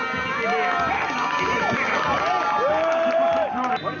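A crowd of football spectators shouting and cheering, with several long, drawn-out shouts that rise and fall over a busy background.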